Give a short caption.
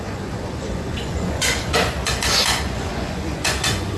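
Xiangqi pieces clicking together in a player's hand.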